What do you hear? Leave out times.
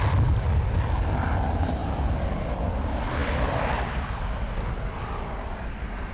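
Lockheed Martin F-35 Lightning II's single Pratt & Whitney F135 engine in full afterburner on take-off and steep climb.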